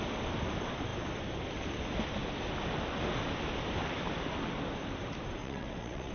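Ocean surf washing up a sandy beach in a steady rush, with wind buffeting the microphone.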